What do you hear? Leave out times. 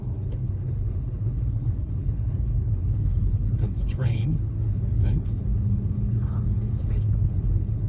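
Steady low rumble of a car driving on a snowy, slushy road, heard from inside the cabin.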